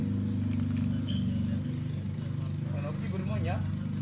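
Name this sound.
engine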